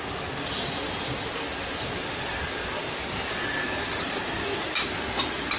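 Steady low rumbling restaurant-kitchen background noise, with a couple of sharp clinks near the end as plates of fried shrimp are set down on a serving tray.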